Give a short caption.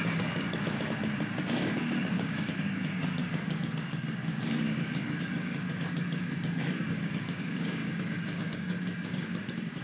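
Trials motorcycle engine running at low revs as it is ridden slowly, with a few short throttle blips.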